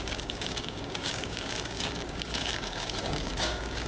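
Brown paper takeout bag rustling and crinkling as hands fold and handle it, over a steady low hum.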